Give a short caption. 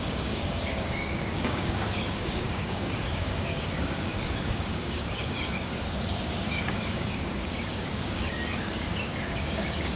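Outdoor ambience of many small birds chirping and singing, with short calls overlapping continuously, over a steady low background noise.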